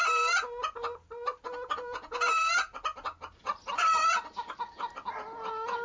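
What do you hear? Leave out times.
Bantam chickens clucking repeatedly in short calls.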